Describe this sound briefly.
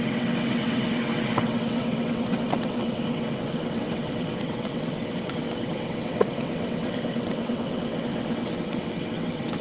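GY6 139QMB 50cc four-stroke single-cylinder scooter engine idling steadily, with a few light clicks.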